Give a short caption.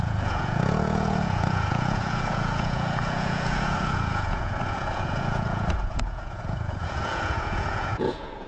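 Enduro motorcycle engine revving, its pitch rising and falling as it is ridden over rocks.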